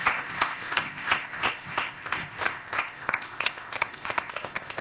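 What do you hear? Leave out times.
Guests applauding the newly married couple.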